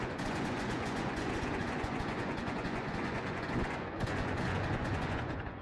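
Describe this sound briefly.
A long string of firecrackers going off in rapid, continuous cracks. A few separate bangs come first.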